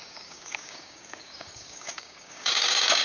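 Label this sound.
airsoft gun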